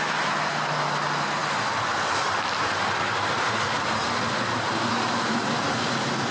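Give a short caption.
Steady road traffic: cars passing on a multi-lane road, with the low drone of a heavy vehicle's engine running through much of it.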